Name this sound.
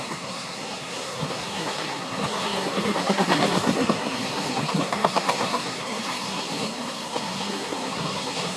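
freight train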